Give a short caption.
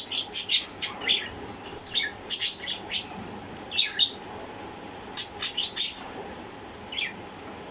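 Budgerigars chirping: quick runs of short, high chirps, many falling in pitch, mixed with a few brief steady whistled notes.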